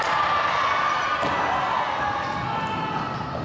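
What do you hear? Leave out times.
A basketball dribbled on a hardwood gym floor, a few echoing bounces, under players' and spectators' voices in the hall.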